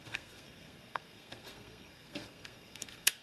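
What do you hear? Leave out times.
Scattered sharp clicks and small metallic knocks from a pinball score reel unit being handled and set into its mounting by hand.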